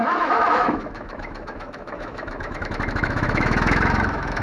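IMT 533 tractor's three-cylinder diesel engine comes in abruptly and runs loud for about a second, settles, then revs up from about two and a half seconds in as the throttle is opened. It picks up revs somewhat slowly, which the owner puts down to its Bosch injection pump.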